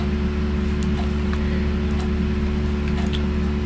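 Steady low hum of room tone, with a few faint, brief clicks and ticks from handling.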